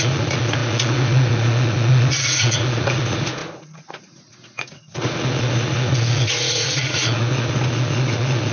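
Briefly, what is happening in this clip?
Table saw with a sliding crosscut sled running in two spells, with short, harsher bursts as the blade cuts through thin strips of wood.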